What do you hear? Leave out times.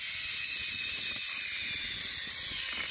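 A zip-line trolley's pulleys run along the steel cable with a steady high hiss and whine, mixed with wind rushing past.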